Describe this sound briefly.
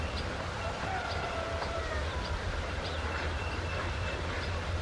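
EffiShunter 1600 diesel shunting locomotive running at low revs as it creeps forward, a steady low rumble. Small birds chirp over it.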